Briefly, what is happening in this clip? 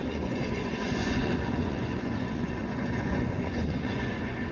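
Railway motor trolley running along the track, its small engine running steadily over a dense low rumble.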